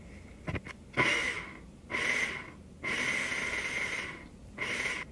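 Personal blender run in four short pulses, the third the longest, blending watermelon chunks, mint and lime into juice. A click about half a second in as the cup is set on the base.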